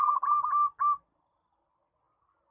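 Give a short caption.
Zebra dove (perkutut, a local Indonesian bird) singing loudly.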